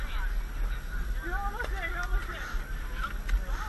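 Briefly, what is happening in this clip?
Indistinct voices of several people talking and calling out over a steady low rumble, with a few brief clicks.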